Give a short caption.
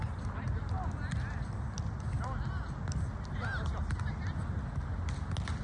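Outdoor ambience of sand volleyball: distant players' voices and scattered sharp smacks of volleyballs being hit, over a steady low rumble.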